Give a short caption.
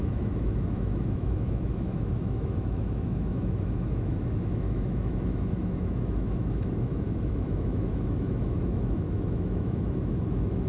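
Cabin noise of a Boeing 717 in flight, dominated by a steady low rumble from its rear-mounted Rolls-Royce BR715 turbofans and the airflow, with a faint high engine whine.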